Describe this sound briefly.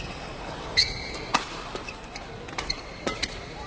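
Badminton rally: rackets striking the shuttlecock in a string of sharp cracks, about eight of them at uneven intervals, with short shoe squeaks on the court floor over low hall ambience.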